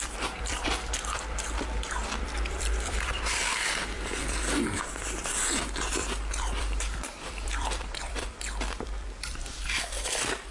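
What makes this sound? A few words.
ice crunching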